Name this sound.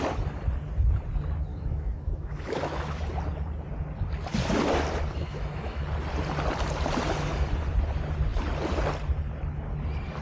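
waves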